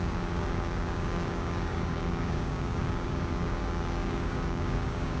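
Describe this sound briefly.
Quicksilver Sport 2S ultralight aircraft's two-stroke engine and propeller running steadily at constant power, a loud even drone with no change in pitch.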